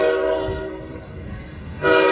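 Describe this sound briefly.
A diesel locomotive's air horn sounding a string of blasts, mostly long.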